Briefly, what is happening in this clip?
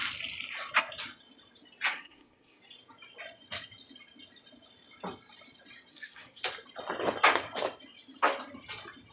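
Clothes being sorted and dropped into a top-loading washing machine: fabric rustling and many light knocks and clicks, over a steady low hum and water running into the tub.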